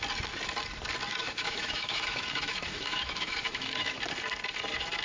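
A yoked pair of zebu oxen and several people walking on a dirt road: footsteps and hooves, with scattered light clicks over a steady rustling noise.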